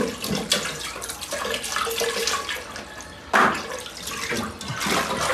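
Water running and splashing, with small clatters throughout. One sharp, loud knock comes a little past halfway.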